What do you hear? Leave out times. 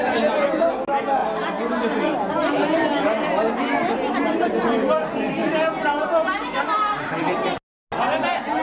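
Crowd chatter: many people talking at once, their voices overlapping with no single speaker standing out.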